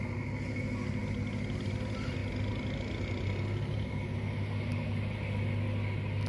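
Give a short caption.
Boat engines running steadily as wooden cargo boats drive through at speed, a steady low drone.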